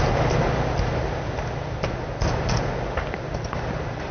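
Scattered, faint keystrokes on a laptop keyboard: about half a dozen separate clicks with pauses between them, as a short web address is finished and entered.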